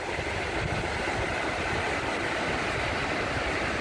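A light sea breeze buffeting the microphone with a low, uneven rumble over the steady wash of small surf breaking on the beach.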